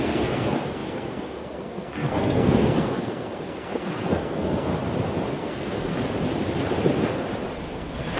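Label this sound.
sea waves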